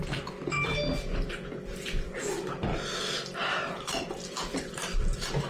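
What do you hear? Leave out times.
Eating sounds close to the microphone: wet chewing and slurping with scattered small clicks.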